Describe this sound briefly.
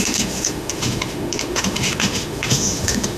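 Hands taping down the folded corners of a paper heart with sticky tape and handling the paper: many light, irregular clicks, taps and crinkles.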